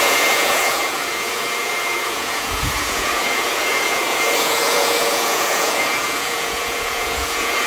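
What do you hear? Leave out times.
Hair dryer blowing steadily across wet poured acrylic paint on a vinyl record, pushing the paint around and bringing up cells.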